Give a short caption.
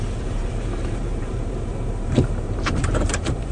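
Snow-plow truck's engine running steadily at low speed, heard from inside the cab as the plow pushes snow forward.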